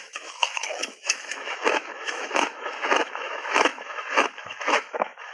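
Close-miked crunching and chewing of refrozen passionfruit shaved ice coated in matcha powder: irregular crisp crunches, several a second.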